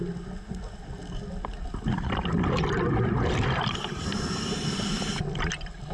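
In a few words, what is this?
scuba regulator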